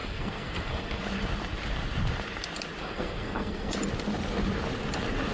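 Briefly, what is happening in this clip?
Mountain bike riding a dirt trail: wind buffeting the camera microphone over steady tyre and drivetrain noise, with a few sharp clicks and rattles from the bike.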